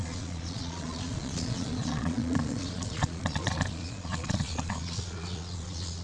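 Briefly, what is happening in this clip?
A puppy chewing and tugging at a cloth rag.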